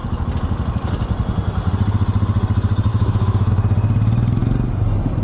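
Royal Enfield Himalayan's 411 cc single-cylinder engine running at low revs close by: a rapid, even thump that swells a little about three to four seconds in.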